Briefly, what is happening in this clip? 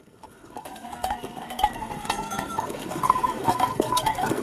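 Many livestock neck bells of a grazing herd clanking irregularly, fading in from silence.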